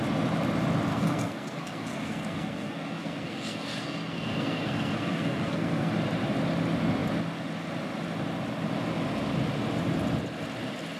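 Diesel engines of farm tractors and silage trucks running, heard from a distance as a steady engine drone.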